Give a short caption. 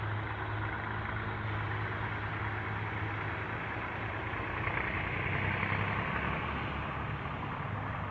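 HŽ series 7121 diesel multiple unit running.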